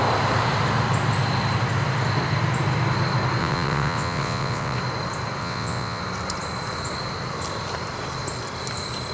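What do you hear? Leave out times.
A diesel freight train passes.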